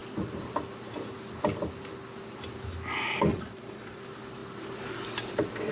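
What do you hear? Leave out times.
Hand-turned drill with its bit cutting into metal.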